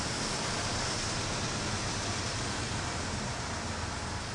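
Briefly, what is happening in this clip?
Ford Maultier half-track's V8 engine running with a steady low rumble, its tracks and running gear rattling along.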